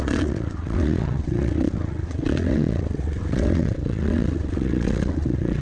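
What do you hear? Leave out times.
Kawasaki four-stroke single-cylinder motocross bike engine, heard from the rider's helmet at race pace, revving up and down again and again through the gears.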